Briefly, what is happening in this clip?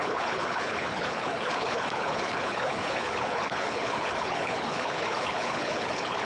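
Running water flowing steadily, a continuous fine rushing and trickling.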